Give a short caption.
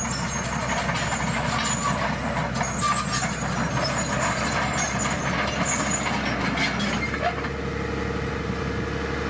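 Komatsu D41PX crawler bulldozer's diesel engine running steadily as the blade pushes a pile of crushed stone and soil, with scattered knocks and clanks from the machine.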